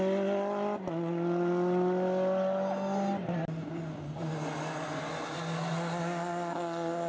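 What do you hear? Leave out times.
Ford Escort WRC and Escort RS Cosworth rally cars' turbocharged four-cylinder engines accelerating hard, one car after another, the engine pitch climbing and dropping back with each upshift.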